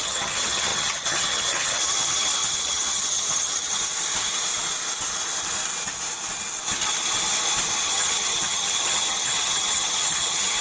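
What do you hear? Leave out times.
Old Ruston Hornsby single-cylinder diesel engine running steadily, driving a flat-belt band saw that is ripping a log into planks. The blade cutting the wood adds a steady hiss and a thin high whine over the engine, with a few knocks.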